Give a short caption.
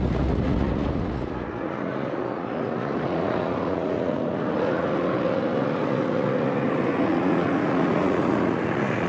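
Ford Crown Victoria dirt-track race car's 4.6-litre V8 running hard at racing speed, heard from inside the stripped cabin as a dense, steady engine drone.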